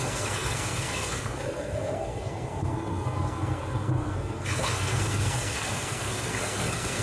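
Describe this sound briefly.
Bath water running steadily into a tub, a continuous splashing hiss.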